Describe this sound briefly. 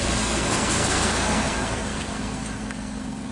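Steady low motor or engine hum.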